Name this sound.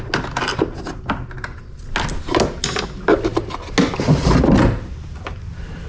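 plastic panel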